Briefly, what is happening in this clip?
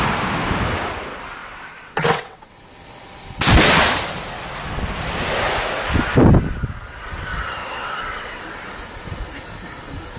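TOW anti-tank missile launch: a sudden loud blast.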